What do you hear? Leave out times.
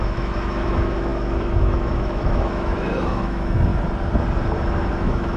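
An engine runs steadily, giving a constant hum over a low rumble.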